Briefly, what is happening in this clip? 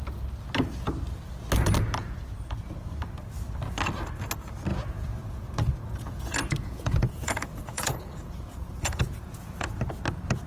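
Metal clanks and clicks from the steel latch bar and hardware of a box truck's rear door as it is handled by hand.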